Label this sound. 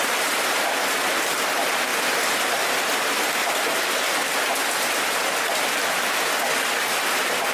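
rain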